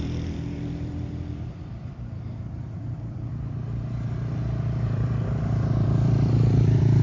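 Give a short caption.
Cars and a motorcycle passing one after another on a road. Each engine grows louder as it approaches and fades as it goes by, about four passes in all.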